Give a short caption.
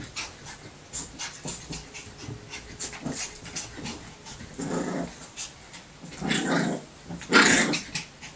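Staffordshire Bull Terrier puppy and its mother play-fighting.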